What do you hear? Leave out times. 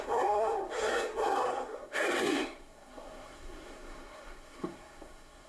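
A man breathing hard under a heavy barbell back squat.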